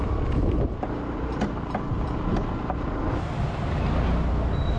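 A motorcycle on the move, with wind rushing over the microphone and road rumble, and a few faint clicks.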